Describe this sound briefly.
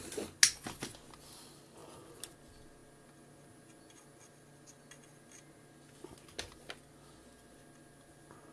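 Small metal tools being handled on a workbench: a brief rustle.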